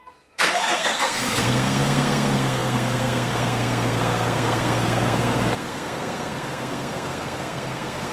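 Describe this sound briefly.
A few short, sharp clattering bursts.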